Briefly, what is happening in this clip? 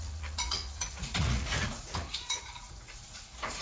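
Metal fork and spoon clicking and scraping against a small glass bowl.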